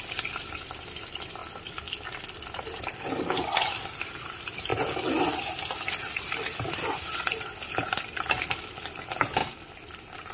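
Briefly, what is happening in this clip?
Spiced boiled eggs sizzling steadily in hot oil in a pan as they fry. A spatula moves them around, with a few sharp knocks against the pan.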